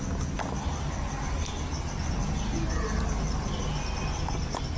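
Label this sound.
insect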